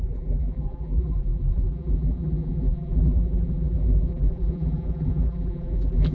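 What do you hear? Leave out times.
A car driving.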